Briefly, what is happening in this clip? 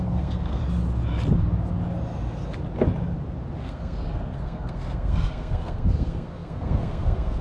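Wind rumbling on the microphone while a blue rope is handled and tied around a wooden deck railing.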